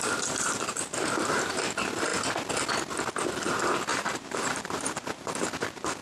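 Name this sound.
chewing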